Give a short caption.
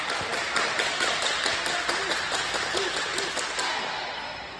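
Spectators clapping, with a few voices calling out, in a gymnasium.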